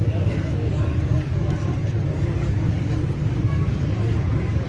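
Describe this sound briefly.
Outdoor street ambience: a steady low rumble of passing traffic with indistinct voices in the background.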